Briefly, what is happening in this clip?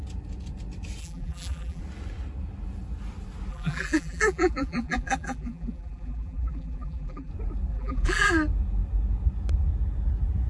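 Steady low rumble of a car creeping along slowly, heard from inside the cabin, with two brief wordless voice sounds.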